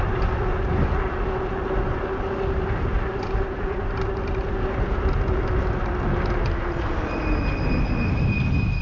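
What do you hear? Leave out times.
E-bike electric motor whining at a steady pitch under loud wind and tyre noise.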